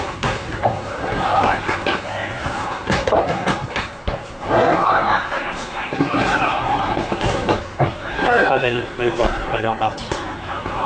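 Indistinct shouts and calls from players and spectators across a grass football pitch, with sharp thuds of the ball being kicked, the loudest about three seconds in.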